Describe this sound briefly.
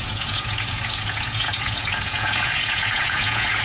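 Breaded chicken schnitzel shallow-frying in hot oil in a frying pan.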